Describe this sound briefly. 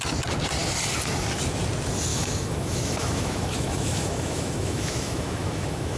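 Steady low rumble of wind and surf at the beach.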